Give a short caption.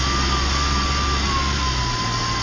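Cabin sound of an LDV G10 van's petrol engine under way, with a high whistle that wavers up and down in pitch over the engine drone. The owner links the annoying whistle to the turbo.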